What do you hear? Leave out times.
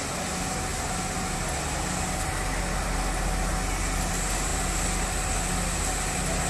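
Steady low drone of a high-speed catamaran ferry's engines with a hiss over it as the ferry comes in toward its berth.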